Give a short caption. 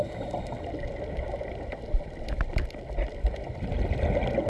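Underwater sound picked up through a waterproof camera housing: a steady gurgling and bubbling of air venting from Sea Trek diving helmets.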